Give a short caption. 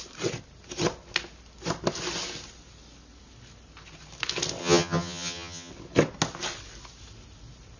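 Thick slime being pressed, stretched and poked by hand, giving irregular clusters of sticky crackles and pops with short quiet gaps between.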